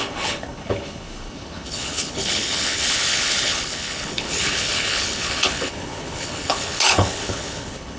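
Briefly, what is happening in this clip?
An air fryer basket slides out with a scraping rattle. Slices of raw pork belly are laid into the preheated basket with metal tongs: there is a steady hiss of sizzling, broken by a few sharp clicks of the tongs on metal.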